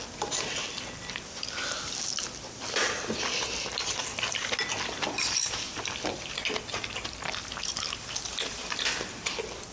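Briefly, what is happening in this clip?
Close-miked eating: chewing and mouth sounds, with chopsticks clicking against bowls and dishes.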